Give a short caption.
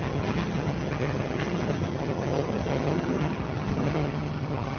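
Norfolk Southern freight cars loaded with stacked rail rolling past close by, a steady rumble with wheels clattering over the rail joints.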